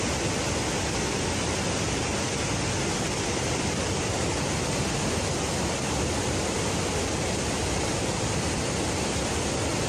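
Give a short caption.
Steady, even rush of water flowing from a dam, unchanging throughout.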